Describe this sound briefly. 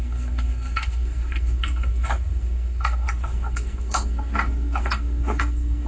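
Scattered light clicks and taps of a shotgun butt plate and its screws being handled and fitted back onto the wooden stock, over a low steady hum.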